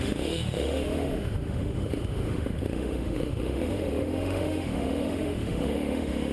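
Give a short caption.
Classic off-road motorcycle's single-cylinder engine, heard close up from the rider, revving up and falling back again and again as the bike is ridden round a dirt motocross track.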